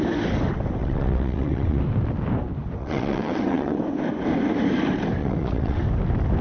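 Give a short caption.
Wind buffeting the action camera's microphone during a fast descent of a groomed snow slope, with ski or board edges scraping and hissing over packed snow.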